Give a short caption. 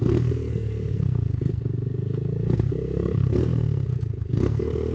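Enduro dirt bike engine revving hard under load on a steep rocky climb, the revs rising and falling again and again as the throttle is worked.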